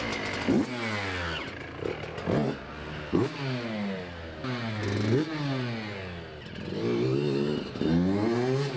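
Yamaha YZ125 two-stroke dirt bike engine, freshly rebuilt, revving as the bike pulls away and rides off, its pitch rising and falling many times with several quick throttle blips.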